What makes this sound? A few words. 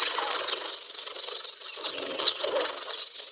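bird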